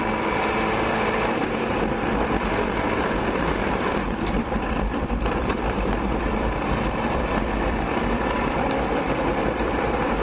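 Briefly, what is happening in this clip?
Sport Mod dirt-track race car engine running hard at racing speed, heard from inside the cockpit. The revs rise and fall continuously, with steady road and wind noise underneath.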